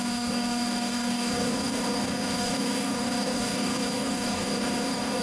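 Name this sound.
car engine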